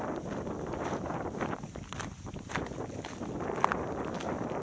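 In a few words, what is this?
footsteps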